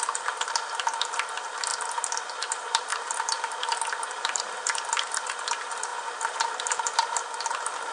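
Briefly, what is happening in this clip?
Water from a small metal tiered fountain trickling and splashing steadily off its metal lotus leaves into a pebble-filled metal basin, a continuous patter of many small drops.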